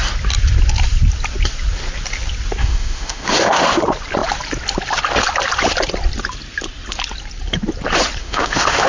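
Lake water splashing and sloshing as a dog wades in the shallows, with scattered sharp clicks and two louder splashy stretches, about three and a half seconds in and near the end.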